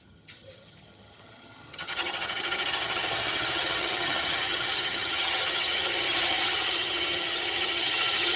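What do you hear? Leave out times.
Wood lathe turning a brown mallee burl blank cast in epoxy resin.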